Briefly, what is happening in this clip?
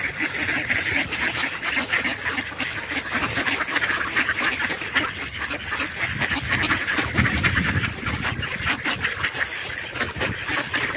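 A large flock of mallards quacking and chattering continuously, many calls overlapping.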